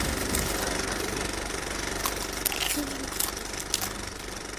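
Projector running with a steady mechanical hum and clatter, a few sharp clicks scattered through the middle; the sound fades away toward the end.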